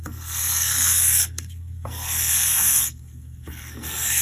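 Chalk pastel scratching across construction paper as wavy lines are drawn: three long strokes of about a second each with short pauses between, over a low steady hum.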